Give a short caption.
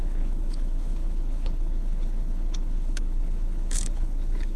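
Close-up chewing of a soft pancake breakfast sandwich: wet mouth clicks scattered throughout, over a steady low hum.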